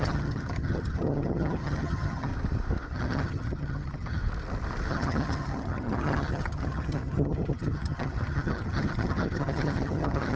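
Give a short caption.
Wind rushing over an action camera's microphone during a mountain-bike descent, with the bike rattling and knocking over rough trail in a constant run of clicks.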